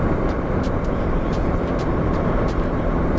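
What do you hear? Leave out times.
Motorcycle engine running steadily at cruising speed while being ridden, with wind rushing over the microphone.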